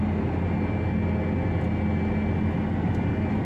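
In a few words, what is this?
tractor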